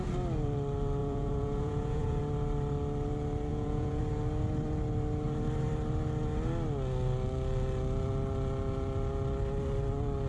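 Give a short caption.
Off-road race buggy's engine pulling hard in a flat-out run.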